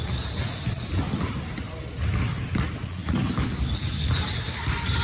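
A basketball being dribbled on a hardwood gym floor, a run of sharp bounces with a few louder strikes midway. Short high sneaker squeaks come in between the bounces.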